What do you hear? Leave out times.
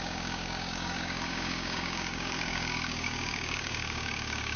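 Engine of a 1965 Volvo BM SM 661 'Stor-Nalle' forwarder running steadily under load as it pushes through deep snow.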